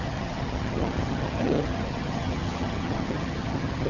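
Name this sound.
room noise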